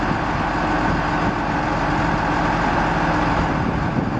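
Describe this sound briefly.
Cummins 5.9-litre inline-six diesel engine of a Sterling L7500 truck running steadily.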